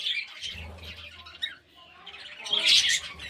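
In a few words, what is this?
budgerigar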